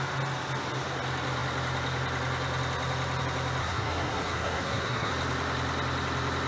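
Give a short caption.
Detroit Diesel 8V92TI two-stroke turbocharged V8 marine diesel idling, loud and steady, close up in the engine room. The owner reports no abnormal noises.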